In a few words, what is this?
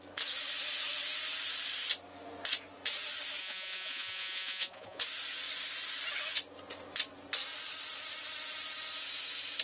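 air ratchet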